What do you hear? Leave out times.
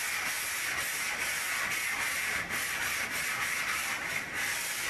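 Sanding on an aluminium rack channel.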